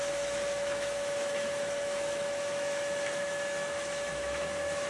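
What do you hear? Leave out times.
JS1000 twin-shaft concrete mixer of a batching plant running, with a steady high whine over the rushing noise of its load pouring into a dump truck bed.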